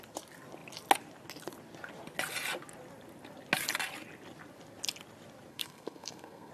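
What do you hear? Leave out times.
Close-miked eating: a person biting and chewing a mouthful of spicy noodles with vegetables.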